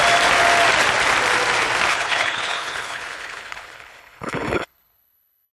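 Audience applause and cheering from a live concert recording, with a few whistles, fading out and ending in silence about four and a half seconds in.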